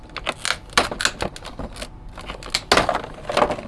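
Clear plastic packaging crackling and clicking as it is handled and pulled off a vinyl toy figure, in irregular bursts with a few sharper, louder crackles about a second in and near three seconds in.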